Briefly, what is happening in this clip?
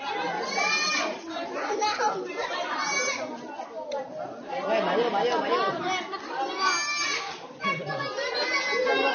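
A crowd of children talking over one another in loud, unintelligible chatter, with several high-pitched shouts and calls rising above it at intervals.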